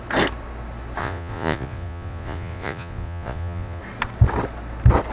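Short scratchy strokes of a brush pulled through doll hair fibre to fray it out, about one every half second, with two sharper knocks near the end.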